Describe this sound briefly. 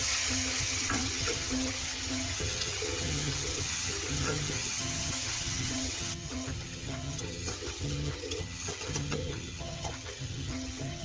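Sliced onions, garlic, ginger and tomatoes sizzling in hot oil in a metal kadai, stirred with a flat metal spatula that now and then clicks and scrapes against the pan. This is the stage of cooking the masala base until it turns soft.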